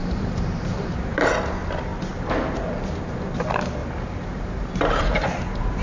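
Metal kitchen tongs clacking and scraping against a serving bowl as cooked hibiscus-flower filling is lifted onto tostadas: two sharper clacks, about one and a half seconds in and near the end, with softer ones between, over a low steady hum.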